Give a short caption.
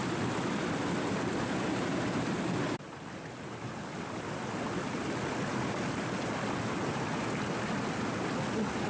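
Rushing water of a rocky stream and small waterfall, a steady noise.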